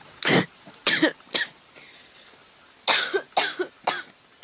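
A woman coughing in two fits: about four coughs about half a second in, a pause, then three more about three seconds in.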